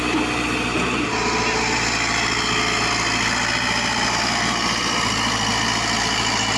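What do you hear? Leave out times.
Komatsu PC50UU mini excavator's diesel engine running steadily while the machine digs and swings a bucket of soil.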